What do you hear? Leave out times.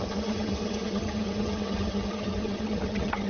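Water quenching a hot metal casting and its sand mould.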